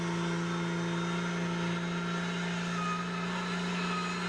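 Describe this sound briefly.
A turbocharged RB30 straight-six in a VL Turbo Commodore, held at steady revs.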